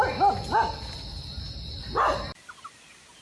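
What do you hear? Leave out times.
Wild junglefowl calling.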